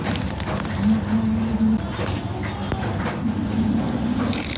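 Grass rustling and light clicks as a wire basket is handled and set down on the ground, with a louder burst of rustling near the end.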